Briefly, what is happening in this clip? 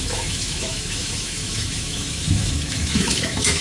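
Water running from a tap into a sink.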